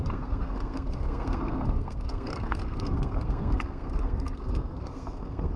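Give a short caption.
2015 Pivot Mach 6 full-suspension mountain bike descending a rough dirt trail: continuous rolling noise and low rumble, with frequent clicks and rattles as the bike hits bumps.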